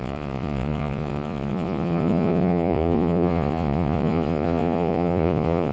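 A motor vehicle's engine running steadily over a rumble of street noise, swelling louder about three seconds in and again near the end.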